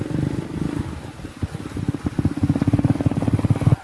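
A small engine running with a rapid low throb, growing louder toward the end and then cutting off suddenly.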